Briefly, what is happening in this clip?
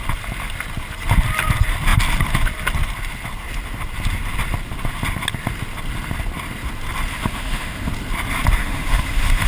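Mountain bike ridden downhill on wet ground, picked up by a GoPro: a steady rumble of tyres and wind with frequent knocks and rattles from the bike.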